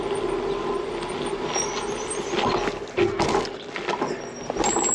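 Bicycle being ridden on a paved street: a steady hum of riding, with a few short knocks around the middle and a thin high tone near the end.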